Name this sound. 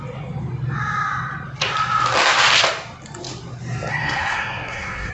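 paper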